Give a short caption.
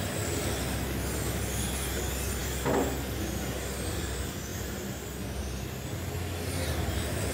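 Electric 1/10-scale RC touring cars lapping a carpet track in a large hall: a faint high motor whine rising and falling as the cars pass, over a steady hum.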